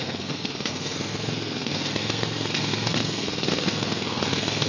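Engine of a pulling tractor running at the start line, putting out heavy smoke, with rapid, rough firing pulses that slowly grow louder. A few sharp clicks sound over it.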